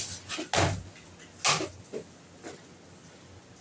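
A handful of short, sharp knocks and clicks in a quiet room. The two loudest come about a second apart near the start, with fainter ones around them.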